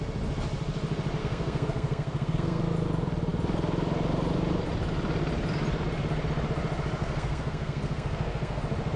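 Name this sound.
motorcycle engine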